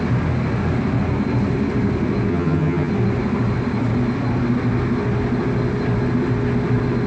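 A boat's engine running with a steady drone, heard from the open deck over the rush of the wake.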